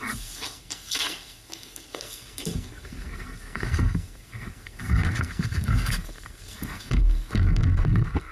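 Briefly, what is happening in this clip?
Gunge-soaked trainers squelching and smacking in thick slime in a bathtub, in irregular wet slaps with occasional heavier thuds.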